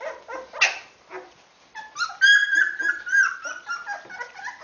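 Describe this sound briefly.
Two-week-old puppies squealing and whining in short, high-pitched cries.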